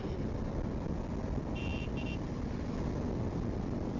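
Steady wind and road noise of a moving motorcycle ride, with two short horn beeps close together about two seconds in.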